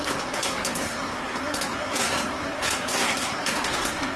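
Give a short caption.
A metal measuring spoon stirring in a measuring cup of liquid and clinking against its side.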